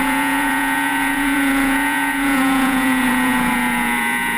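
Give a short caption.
Sport motorcycle engine running hard at high speed with wind rushing past, heard from the bike itself. Its pitch holds high with two brief breaks.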